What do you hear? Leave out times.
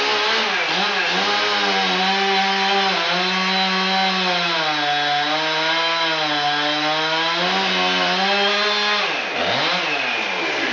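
Husqvarna 372 XPW two-stroke chainsaw revved up and down several times.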